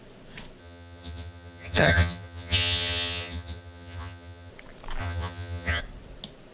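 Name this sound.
computer mouse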